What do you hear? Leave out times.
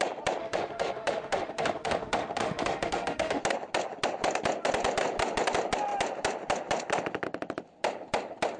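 Rapid gunfire from automatic weapons.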